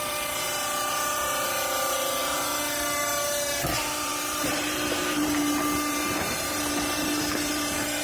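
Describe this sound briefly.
A vertical hydraulic clothes baler's pump motor runs with a steady hum.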